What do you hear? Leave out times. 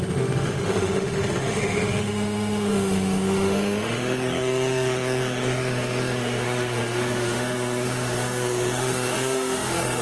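Turbocharged light super tractor-pulling engine running loud and steady.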